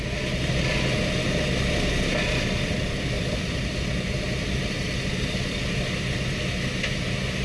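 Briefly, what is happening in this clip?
The Wright R-2600 radial engines of a B-25 Mitchell running steadily at low power on the ground to warm the engine oil, heard from inside the fuselage.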